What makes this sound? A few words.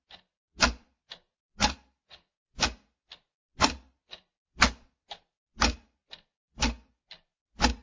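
ticking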